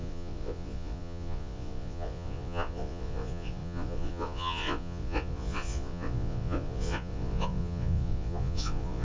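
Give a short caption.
Close-miked chewing and wet mouth sounds of eating a spicy meatball soup with noodles, with scattered short clicks from a wooden spoon and fork against the ceramic bowl.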